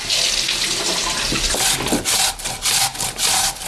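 Water running from a kitchen tap for a little under two seconds, then apple being grated by hand on a box grater in repeated scraping strokes, about two a second.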